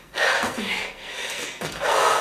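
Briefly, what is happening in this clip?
A woman breathing hard through jump squats.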